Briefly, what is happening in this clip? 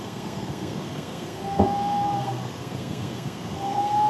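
Cats yowling.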